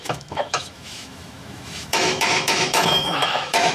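Hammer tapping a misaligned shock bolt through the upper rear shock mount of a 1980 C3 Corvette, metal striking metal. After a few faint clicks and a short pause, sharp ringing taps start about two seconds in and come about four a second.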